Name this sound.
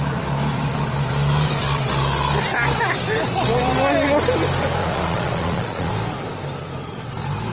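tractor engine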